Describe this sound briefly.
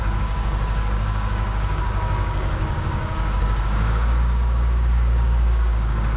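Zetor 7245 tractor's four-cylinder diesel engine running, heard from the cab, with its low note easing off and picking up again a couple of times.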